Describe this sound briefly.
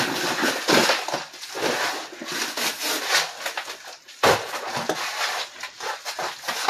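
Horsehair plaster being pried and scraped off wooden lath, with a dense, irregular run of cracks and clatter as pieces break away and fall.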